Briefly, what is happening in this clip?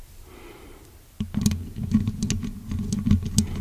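Fingernails and fingertips scratching and rubbing directly on a microphone's mesh head: a dense, scratchy rumble full of sharp clicks.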